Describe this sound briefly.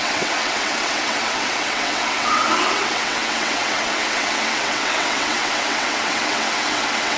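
Steady hiss of a standing 205 series electric train waiting at the platform with its doors open, its blowers and auxiliary equipment running.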